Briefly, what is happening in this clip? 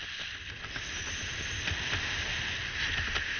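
Air rushing over the camera's microphone under an open parachute canopy, rising and falling in strength.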